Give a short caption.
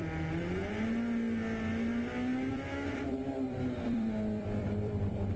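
Race car's engine heard from inside its stripped, roll-caged cabin while it is driven hard on a track. The pitch keeps climbing and dropping as it speeds up and slows for corners.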